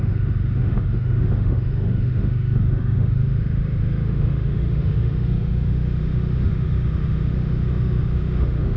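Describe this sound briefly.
Motorcycle engine running at a steady, even pace.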